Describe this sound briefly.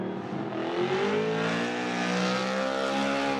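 Supercharged BMW M3 E92's V8 engine revving hard while drifting, its pitch rising and falling over and over as the throttle is worked, with tyre noise from the sliding car.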